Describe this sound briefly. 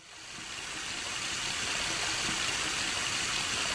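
Bathroom tap running into a sink.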